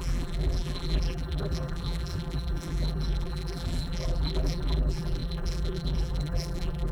Grünau, Berlin, Deutschland - BVG ferry station
Grünau, pier of a Berlin public transport ferry station, boat arrives, people with bikes entering, pier ambience
(SD702, DPA4060)